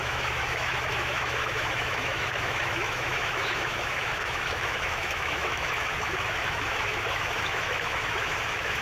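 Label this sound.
river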